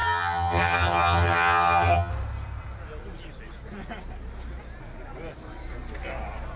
Protest against the government, A noncommissioned officer's death, More than 200,000 people live events, Sony PCM D50 + Soundman OKM II